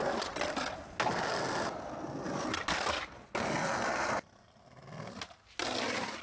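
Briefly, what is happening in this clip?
Skateboard urethane wheels rolling over rough pavement, broken by sharp wooden clacks of the tail popping and the board and wheels slapping down on landings, many times over.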